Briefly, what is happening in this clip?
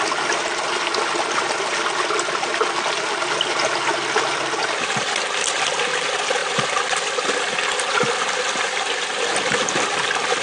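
Shallow stream trickling over rocks, a steady flow.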